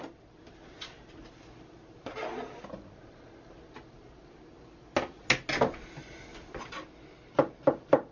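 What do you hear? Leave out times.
Chef's knife chopping on a plastic cutting board.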